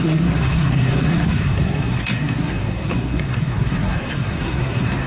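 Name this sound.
vehicle engine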